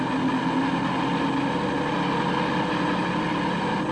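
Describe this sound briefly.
Truck engine running steadily while driving, heard from the open load bed.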